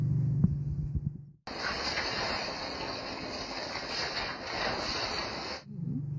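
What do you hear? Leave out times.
Trees burning beside a house, heard through a security camera's microphone as a loud crackling, hissing rush of fire.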